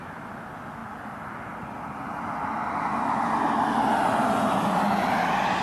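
Jet engine noise of a Boeing 737-300's CFM56-3 turbofans climbing out after takeoff: a steady rushing noise that grows clearly louder about halfway through.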